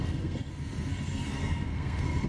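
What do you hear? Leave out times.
A CSX freight train passing.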